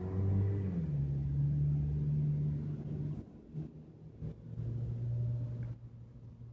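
An engine running steadily with a low hum. Its pitch shifts about a second in, and it drops to a quieter hum about three and a half seconds in.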